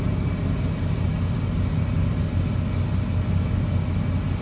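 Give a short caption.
Steady low rumbling hum with no distinct events.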